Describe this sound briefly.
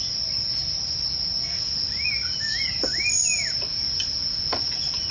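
Forest ambience: a steady high-pitched insect drone with many short bird chirps over it. Louder stretches of high insect buzz come and go abruptly, and there are a few faint taps.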